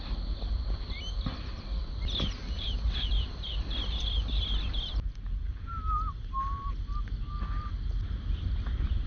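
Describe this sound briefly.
Insects trilling steadily in a high, even tone, with groups of short pulsed calls and a few brief chirps, over a low rumble of wind on the microphone.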